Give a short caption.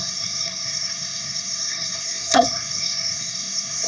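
A steady high-pitched insect chorus, broken by sharp knocks of a machete chopping meat.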